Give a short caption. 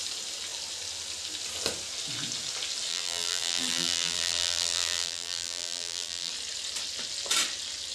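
Spice-coated eel pieces sizzling loudly as they deep-fry in hot oil in an aluminium kadai.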